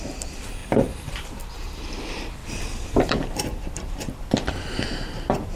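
A few faint, scattered clicks and knocks of metal track links, pin and washer being handled on a model tank track, the sharpest about three seconds in.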